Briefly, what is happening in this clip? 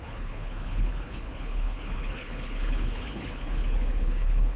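Riding aboard a Hong Kong double-decker tram: the tram's steady low rumble as it moves.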